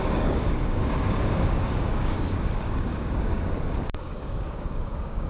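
Motorcycle running at road speed in traffic, with its engine and steady wind noise on the camera's microphone, broken by a momentary cutout about three and a half seconds in.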